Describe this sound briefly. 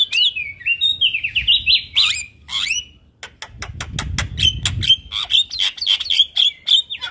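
Javan myna (jalak kebo) calling and singing: runs of sharp, rapid clicks and rattles mixed with chattering, bending whistled trills, in bouts separated by short pauses.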